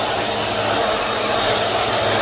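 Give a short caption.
Bissell PowerForce Helix upright vacuum cleaner running steadily with a high whine.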